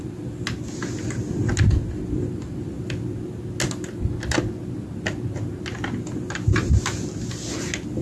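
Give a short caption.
Irregular small clicks and taps of plastic LEGO parts being handled, with a few louder knocks and some soft rustling, over near-silent room tone.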